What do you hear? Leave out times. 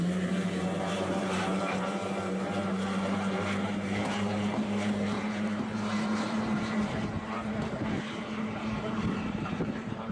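Kyotei racing boats' two-stroke outboard engines running at speed with a steady high drone.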